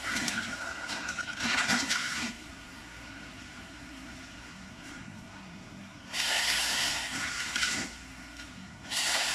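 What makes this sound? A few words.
tree harvester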